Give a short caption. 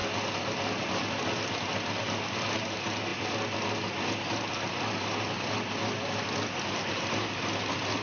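NASCAR race truck's V8 engine idling steadily, under an even hiss.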